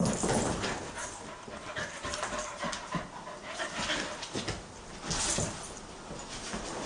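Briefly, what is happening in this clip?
Two dogs, a rough collie and a Belgian Tervuren puppy, playing rough: panting and scuffling with short clicks and rustles.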